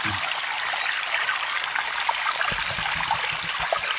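Creek water running and trickling over rocks, a steady rush, with a few soft low knocks in the second half.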